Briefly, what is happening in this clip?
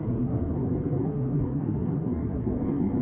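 Jet airliner cabin noise in flight, heard beside the wing: a steady, loud rush of engine and airflow noise with a faint steady tone above it, unchanging throughout.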